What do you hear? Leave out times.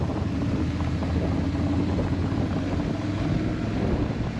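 Several motorcycles riding by in a group, their engine notes rising and falling under a steady rumble, with heavy wind noise on the microphone.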